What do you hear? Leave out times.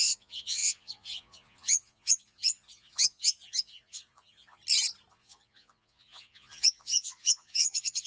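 Peach-faced lovebirds chirping and squeaking in short, high bursts.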